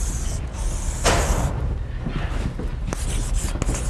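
Chalk scraping on a blackboard as a long curved brace is drawn in a few strokes, the strongest about a second in, with small ticks of the chalk against the board.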